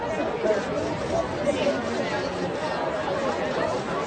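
Chatter of many people talking at once, overlapping voices with no single one standing out.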